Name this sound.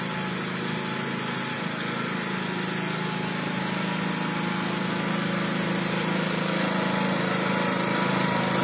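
lawn mower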